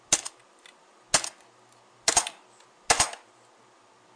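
Four sharp keystrokes on a computer keyboard, about a second apart, some with a quick second click.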